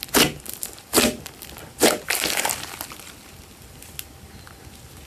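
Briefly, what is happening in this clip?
Hands kneading, squeezing and stretching a large mass of glossy slime.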